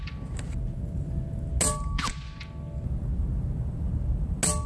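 Daystate Pulsar .22 PCP air rifle firing twice on high power, the shots about three seconds apart, each a sharp crack with a brief ringing tone after it. About half a second after each shot comes a second, softer smack of the pellet striking the target downrange.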